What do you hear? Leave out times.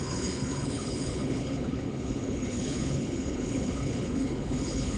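Goods train wagons rolling past at steady speed: a continuous rumble of wheels on rail.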